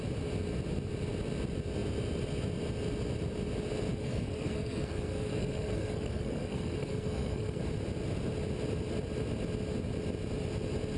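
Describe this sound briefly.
Motorcycle cruising at steady highway speed: the engine holds one constant note under heavy wind and road rush.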